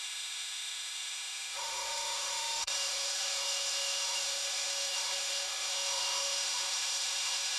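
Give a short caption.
Milling machine cutting a steel block with an end mill: a steady motor and spindle whine over the hiss of the cut.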